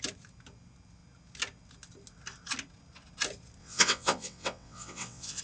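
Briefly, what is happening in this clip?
Irregular sharp metal clicks of a hand tool working the nut on the intake pipe clamp, some in small clusters.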